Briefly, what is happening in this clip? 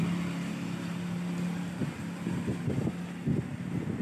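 Motorcycle engine running steadily while riding.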